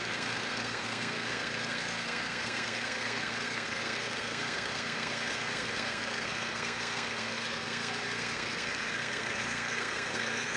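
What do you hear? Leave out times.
Snowblower's single-cylinder gas engine running steadily at about 3,200 rpm while it warms up.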